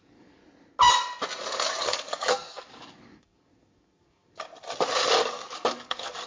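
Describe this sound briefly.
Small steel parts clinking and clattering against a metal parts bowl as they are handled and rummaged through, in several separate bursts with pauses between.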